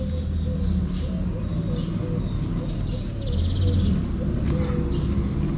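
Domestic cat purring steadily while being stroked, with small birds chirping in short rapid runs.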